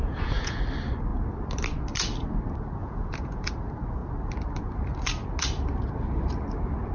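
Self-adjusting wire stripper snapping shut on a thin wire as it strips the insulation. There are several sharp clicks, the loudest coming in pairs about a third of a second apart, around two seconds in and again at about five and a half seconds.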